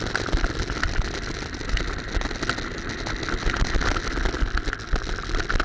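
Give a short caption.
Go-kart engine running continuously, heard from on board the kart, its note rising and falling as the kart is driven round the track, over a heavy rumble.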